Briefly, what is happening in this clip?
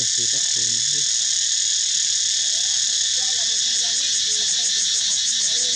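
Dense chorus of insects buzzing steadily at a high pitch, unbroken throughout.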